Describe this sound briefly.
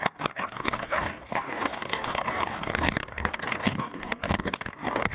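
Traxxas radio-controlled truck driving over grass, heard from a camera mounted on its body: a dense, rattling racket full of knocks and jolts.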